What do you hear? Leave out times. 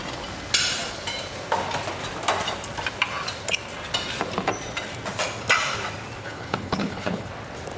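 Scattered clinks and knocks of kitchenware: a metal ladle and spoon against a pot and ceramic plates being set down and slid on a countertop.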